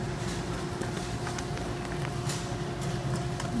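Steady machine hum with two held tones, with a few faint rustles and clicks from a paper coffee bag being handled at a grinder spout.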